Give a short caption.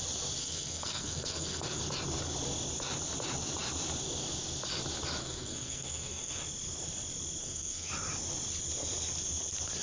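Steady, high-pitched chirping of night insects.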